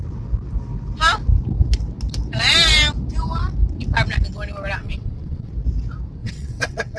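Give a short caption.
Short bursts of voices inside a moving car's cabin over a steady low road rumble.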